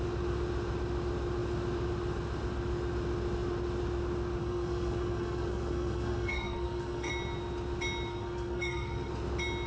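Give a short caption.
Metro-North GE Genesis P32AC-DM locomotive standing with a steady hum.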